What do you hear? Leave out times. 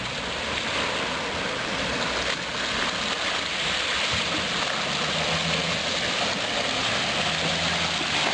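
A lifted Jeep SUV fording a deep, flooded river crossing: water rushes and splashes around its wheels, growing steadily louder as it comes closer.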